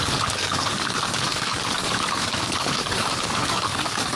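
Hooves of many horses walking past at close range: a continuous run of overlapping hoofbeats.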